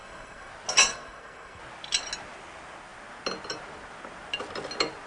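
Steel spanners clinking against each other and the CNC spindle's collet nut as they are brought in and fitted to tighten a router bit: one sharp clink about a second in, then several lighter clinks.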